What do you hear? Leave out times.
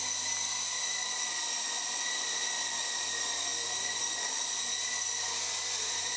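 Revell White Wolf electric RC helicopter's motors and coaxial rotors running with a steady high whine as it hovers.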